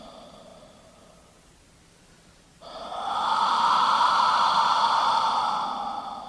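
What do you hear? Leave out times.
Two long, breathy blasts on a pre-Hispanic wind instrument, a rushing sound with no clear pitch.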